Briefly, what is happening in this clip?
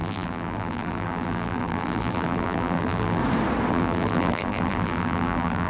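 Steady outdoor background noise with scattered small clicks and rustles as a grey squirrel handles and gnaws a hard bagel ring in dry leaf litter.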